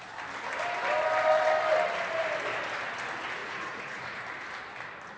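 Audience applauding for a graduate, swelling over the first second and a half and slowly dying away, with one voice holding a long cheer about a second in.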